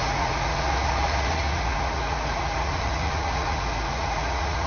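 Belt grinder running steadily, its electric motor humming under the hiss of the abrasive belt as a damascus-steel knife is held against it and ground.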